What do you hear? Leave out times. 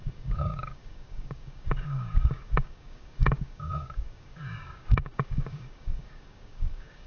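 A climber's boots walking over loose granite blocks, with irregular sharp knocks and scrapes of boot on rock, over uneven low rumbling close to the microphone.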